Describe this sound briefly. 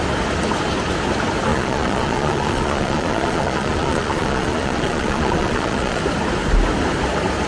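Jungle river water running steadily over rocks, an even rushing noise.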